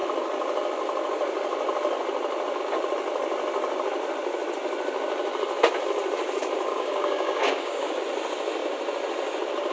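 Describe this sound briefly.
Diesel engines of a JCB backhoe loader and a Massey Ferguson tractor running steadily with a mechanical clatter, while the loader works, broken by a few brief sharp knocks.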